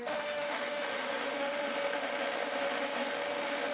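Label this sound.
milling machine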